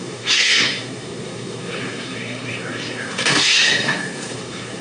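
African grey parrot bathing in a water dish, splashing and beating its wings in two short bursts, about a second in and again about three and a half seconds in.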